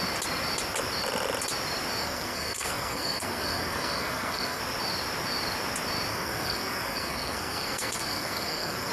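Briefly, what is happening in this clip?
Insects chirping in an even, repeating pulse.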